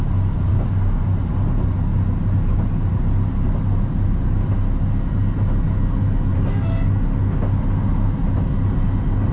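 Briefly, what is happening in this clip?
Diesel railcar running steadily along the line, heard from the cab: a constant low engine drone with rail noise and a few steady hum tones above it.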